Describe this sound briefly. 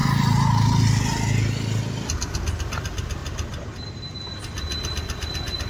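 Scooter engine being cranked over without catching.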